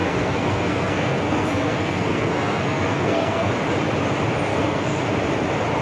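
MTR Tsuen Wan line M-Train electric multiple unit running, heard from on board: a steady, even rumble of wheels on rail and running gear with no change in pace.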